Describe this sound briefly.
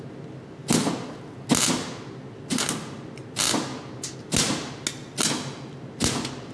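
MIG welder laying short tack welds on thin steel grill mesh.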